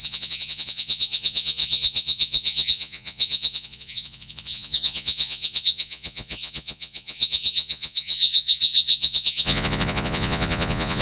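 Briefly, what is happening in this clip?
Lovebird giving a long ngekek: a loud, very rapid, high-pitched chattering trill that runs on almost without a break.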